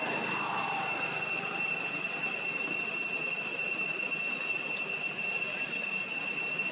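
Insects, such as cicadas, droning steadily at a high pitch over a constant hiss, with a faint short call about half a second in.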